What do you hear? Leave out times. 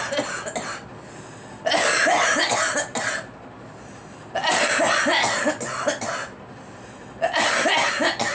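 A woman coughing in repeated fits.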